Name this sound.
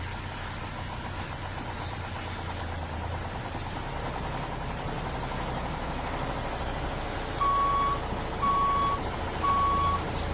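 truck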